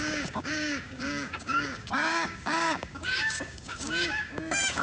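Newborn goat kid bleating: a string of short cries, each rising then falling, about two a second, with two louder ones a little past two seconds in.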